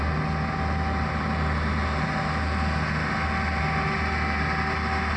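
Marine travel lift's engine running steadily as it carries a boat in its slings, with a low pulsing hum under a steady hiss, growing slightly louder.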